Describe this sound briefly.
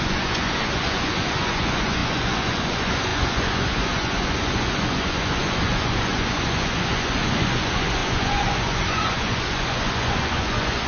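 Floodwater rushing in a torrent down a street, a steady even rush.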